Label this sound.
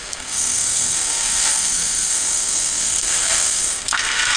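heat gun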